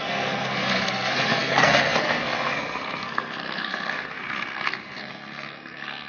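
Shark Aero light sport aircraft's Rotax flat-four engine and propeller flying past low, loudest about one and a half seconds in and then fading as it moves away.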